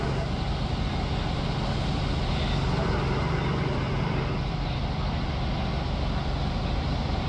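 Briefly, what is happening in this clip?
Steady engine and rotor noise of a light helicopter in flight, heard inside its cabin: a constant low drone with a rushing hiss over it.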